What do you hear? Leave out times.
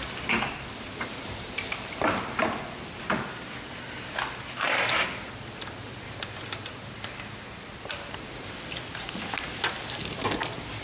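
Hand tools and metal hose clamps clicking and knocking, with rustling, as rubber coolant hoses are fitted and clamped in an engine bay. The clicks are scattered.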